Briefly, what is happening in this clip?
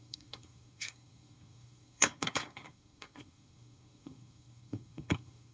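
Cardboard box and packaging of a toy quadcopter being opened and handled: scattered clicks and knocks.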